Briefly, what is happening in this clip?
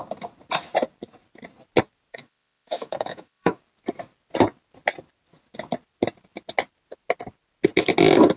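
A thin metal tool scraping and prying at the cardboard of a CPU retail box: irregular small clicks, crinkles and rubbing of card.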